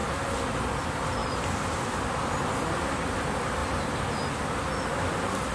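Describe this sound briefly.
Steady buzzing of many honeybees flying in front of a wooden hive entrance, young bees making their first orientation flights.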